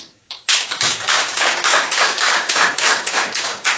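A crowd clapping: loud, sharp hand claps start about a second in, fall into a quick, even rhythm of roughly six claps a second, and stop near the end.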